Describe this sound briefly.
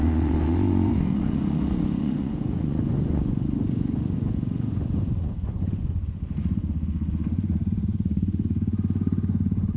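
Suzuki Thunder 250 motorcycle engine running under way on the road, its pitch rising and falling as it accelerates and shifts gears, with steady wind and road noise.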